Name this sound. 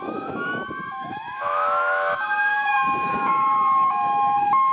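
siren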